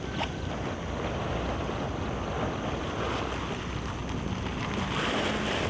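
Rustling of green onion bunches and woven plastic sacks being handled, over a steady windy hiss. There is a short click about half a second in and a louder rustle near the end as bunches are gathered up.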